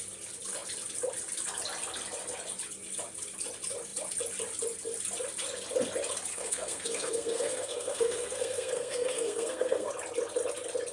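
Bathroom tap running steadily into a washbasin with the plug in, while hands are washed with a bar of soap under the stream.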